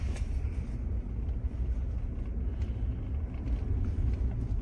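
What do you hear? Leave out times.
Steady low rumble of engine and tyres heard from inside the cabin of a Ford driving along a snow-covered road.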